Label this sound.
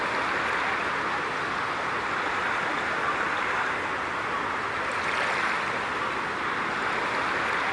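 water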